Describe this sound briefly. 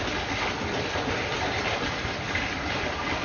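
Tap water running steadily into a large stainless steel basin half full of water.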